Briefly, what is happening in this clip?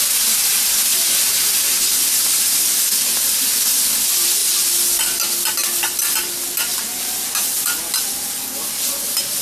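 Food sizzling steadily on a teppanyaki hot plate.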